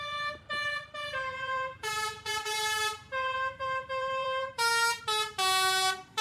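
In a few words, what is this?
bus horn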